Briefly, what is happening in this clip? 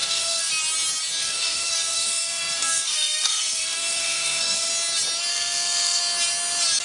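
Combination jointer-thickness planer running with a steady high whine while boards are fed through the thicknesser, the cutterhead shaving them with a dense hiss. The tone wavers and dips briefly several times as boards go through.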